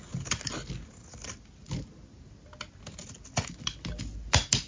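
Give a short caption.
Blade cutting dry soap: many crisp snapping cuts.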